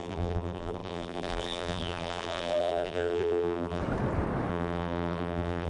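Sea water sloshing and lapping against a camera held at the surface, a steady rough water noise with the low rumble of the housing bobbing in small waves. About two seconds in, a brief voice with a falling pitch rises over the water sound.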